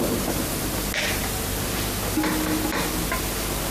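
A few faint, sharp clicks on a computer keyboard, about five in all and unevenly spaced, the sharpest about a second in and again near three seconds.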